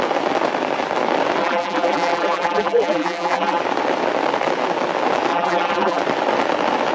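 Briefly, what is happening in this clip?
Heavy rain falling steadily on grass and leaves, a dense, even patter of drops.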